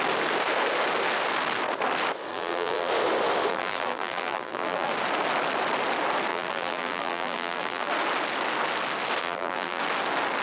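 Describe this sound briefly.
Wind rushing over the microphone of a camera on a moving scooter, a loud steady rush that dips briefly a few times, with the scooter's engine low beneath it.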